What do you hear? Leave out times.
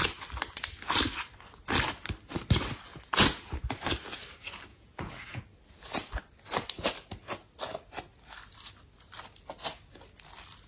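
Slime and soft clay being squeezed, pressed and stretched by hand, giving an irregular run of sticky crackles and pops.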